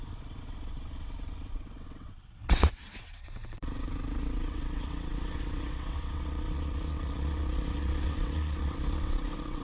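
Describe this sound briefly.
Off-road motorcycle engine running steadily while riding a rough dirt track, heard from the rider's own bike.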